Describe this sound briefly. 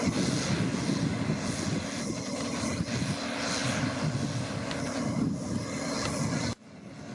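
Case International Axial-Flow 1660 combine harvester running steadily under load, its engine and threshing machinery giving an even, continuous drone as it unloads barley.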